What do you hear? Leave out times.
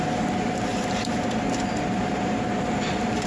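Steady mechanical hum with one constant tone, with a few light clicks as a plastic wiring-harness clip is worked loose from a truck's frame by hand.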